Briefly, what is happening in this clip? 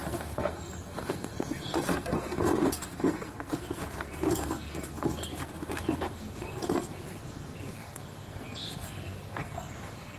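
Handling noise from a cardboard box and a chainsaw being lifted out of it: scattered rustles, scrapes and knocks.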